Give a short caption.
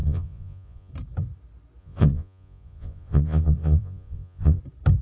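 A series of irregularly spaced knocks and thumps, some sharp, some dull, with short quiet gaps between, like bumps and handling of a phone that is being moved about and covered.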